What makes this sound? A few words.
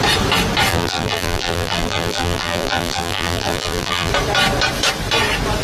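spatula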